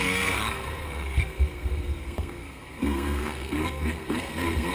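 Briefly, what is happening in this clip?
Dirt bike engine, close up, revving hard up and down, its pitch climbing under throttle and dropping back on each shift or corner, over and over.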